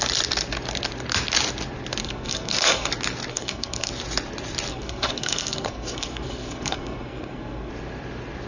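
The shiny wrapper of a 2019-20 NBA Hoops Premium Stock basketball card pack being torn open and crinkled as the cards are pulled out. A run of crackles and rips, loudest about a second and a half and three seconds in, dies away after about seven seconds.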